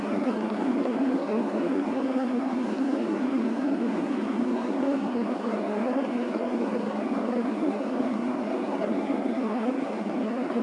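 John Deere D170 lawn tractor's V-twin engine running steadily under load as the tractor drives forward, with its 54-inch mower deck engaged and cutting grass.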